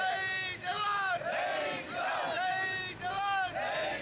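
A crowd of men chanting a protest slogan in unison, with loud, rhythmic, repeated shouts.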